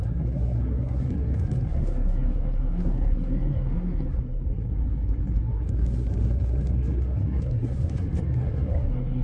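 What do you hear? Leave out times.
Volvo B12R bus's rear-mounted 12-litre straight-six diesel engine under way, heard from inside the bus.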